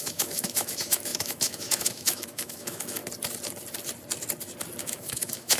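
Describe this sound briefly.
Disposable-gloved hands squeezing and kneading mashed potato and potato-starch dough: soft, irregular clicks and crackles from the gloves working the dough.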